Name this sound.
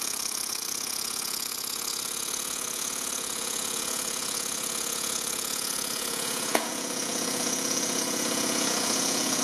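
model engine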